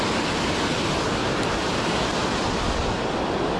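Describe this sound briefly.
Water pouring over a concrete dam spillway into the pool below: a steady, unbroken rushing noise.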